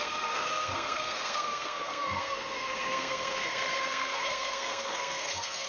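Several RC racing boats running flat out, their motors giving a steady whine that wavers slightly in pitch, over the hiss of the spray off the hulls.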